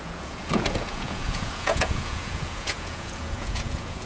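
Handling noises inside a car's cabin: a few scattered knocks and clicks over a low steady rumble. The loudest knock comes about three-quarters of a second in.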